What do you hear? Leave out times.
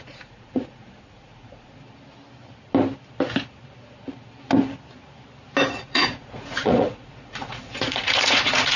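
Metal spoon stirring dry flour and cornstarch in a glass bowl, clinking and scraping against the glass. A few scattered clinks come first.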